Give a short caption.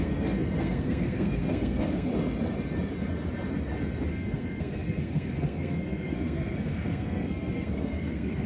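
A freight train's empty intermodal cars rolling past at a steady speed, with a continuous heavy rumble of wheels on rail and clickety-clack over the rail joints. A grade-crossing bell rings steadily through it.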